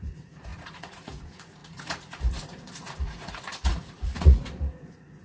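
A utensil clicking and scraping in a plastic bowl of batter as sausages are dipped, busiest in the middle, over soft low thumps.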